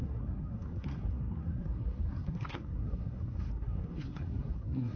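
Steady low rumble of wind on the microphone in a small open boat at sea, with a few light knocks.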